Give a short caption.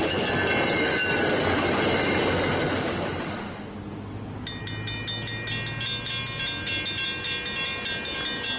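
Mechanical railroad crossing bells ringing at two grade crossings. The first bell rings over the swelling noise of a train.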